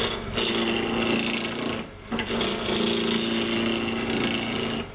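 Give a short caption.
Delta 46-460 wood lathe running while a turning tool cuts a spinning olive wood blank.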